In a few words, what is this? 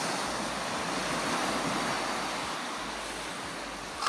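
ocean waves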